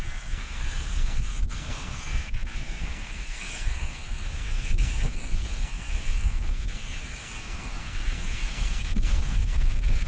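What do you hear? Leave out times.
Wind buffeting the microphone as it moves at skating speed, with a steady rolling hiss from inline skate wheels on the concrete track.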